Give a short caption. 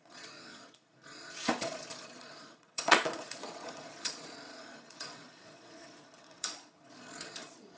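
Two Metal Fight Beyblade spinning tops clashing in a clear plastic stadium.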